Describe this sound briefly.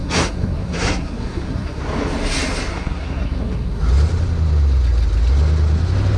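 1969 Chevrolet dump truck's 427 big-block gas engine running under way on a gravel road.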